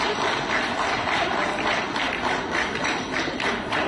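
Many quick, irregular clicks, typical of press camera shutters firing in rapid succession, over a steady background noise.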